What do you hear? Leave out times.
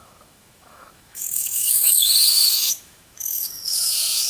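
Two loud bursts of high-pitched insect buzzing.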